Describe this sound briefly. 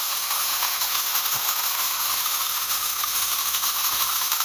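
Many plastic wind-up toy parrots hopping on a tile floor at once: a dense, steady rattle of their clockwork mechanisms whirring and their plastic feet tapping on the tiles.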